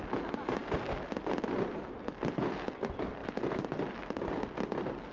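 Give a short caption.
Aerial fireworks shells bursting in quick succession, with many sharp crackles and bangs following one another without a break.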